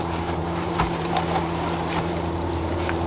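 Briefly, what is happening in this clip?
A soapy wash mitt wiped over a car's foam-covered paint.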